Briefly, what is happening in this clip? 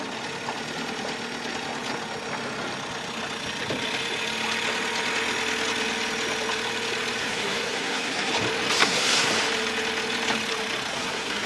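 Flatbed dump truck engine running with a steady hum while the truck is at the water's edge unloading a dock.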